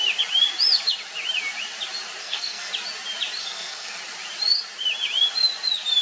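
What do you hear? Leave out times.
Wild Oriental magpie-robin singing: phrases of clear, varied whistles and quick rising and falling notes, broken by short pauses, over a steady background hiss.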